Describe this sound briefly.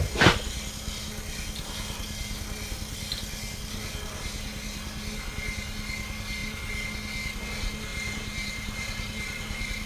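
Small electric motor of an RC lowboy trailer's powered neck lift running steadily with a thin whine as it raises the neck.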